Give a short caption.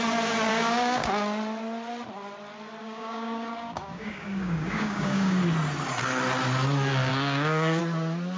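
Rally cars' turbocharged four-cylinder engines revving hard through hairpin bends, one car after another: the pitch climbs steeply through the gears and falls away on braking, again and again.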